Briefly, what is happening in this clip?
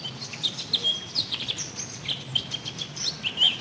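Several songbirds singing at once.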